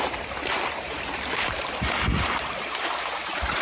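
Shallow creek water running over rocks, a steady faint rush, with a few light knocks and one dull low thump a little past halfway.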